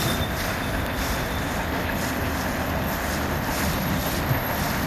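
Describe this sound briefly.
Steady rushing noise of a boat under way into the wind, with a long container freight train rolling past along the shore.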